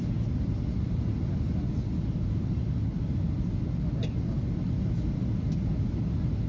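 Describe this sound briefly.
Jet airliner cabin noise on approach to land: a steady, loud, low rumble of engines and airflow through the fuselage, with a few faint clicks.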